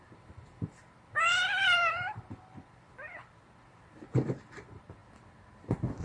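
Oriental kitten play-fighting, letting out one loud wavering meow of nearly a second, then a short fainter squeak; soft scuffling on the bedding near the end.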